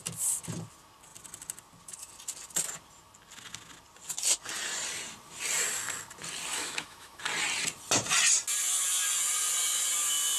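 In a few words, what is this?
circular saw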